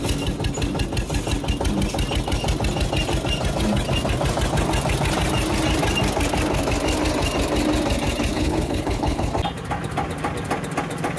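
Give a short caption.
Tractor engine sound running with a rapid, even chugging.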